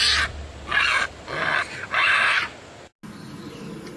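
Japanese macaque calling: four loud, sharp cries in quick succession, each under a second long, with the last and longest ending about two and a half seconds in.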